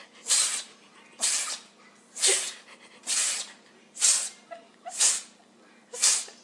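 Grey kitten giving seven short, breathy, voiceless calls, about one a second, with its mouth opened wide.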